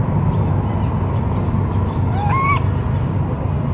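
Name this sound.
monkey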